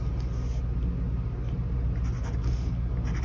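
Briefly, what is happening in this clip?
Fine-tip ink pen scratching across paper in short, irregular bursts of strokes, over a faint steady low hum.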